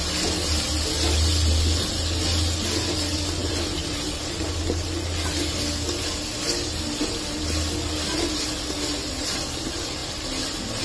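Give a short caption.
Tomato-and-spice masala sizzling steadily in hot oil in an aluminium pot as it is stirred with a plastic spoon, with a few light taps of the spoon. A low hum comes and goes underneath.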